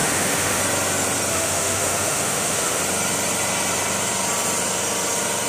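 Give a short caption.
An engine running steadily at a constant speed.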